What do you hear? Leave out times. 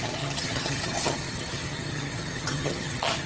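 Hot water poured in a steady stream into a pot of toasted rice and vermicelli, splashing over the grains.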